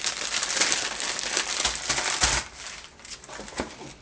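Clear plastic wrapping crinkling as cellophane-wrapped bundles of diamond-painting drill bags are handled. It is loud for about the first two and a half seconds, then eases to a few lighter rustles and taps.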